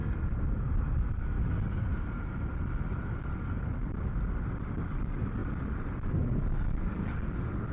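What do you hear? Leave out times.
Wind rushing steadily over the microphone while a Bajaj Pulsar NS160 is ridden, with the motorcycle's single-cylinder engine running underneath.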